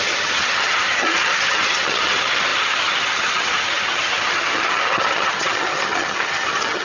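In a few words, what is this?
frying vegetables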